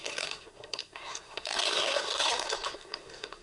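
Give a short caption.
A plastic instruction sticker being peeled off a 3D printer's plastic casing. Light crinkling of the film comes first.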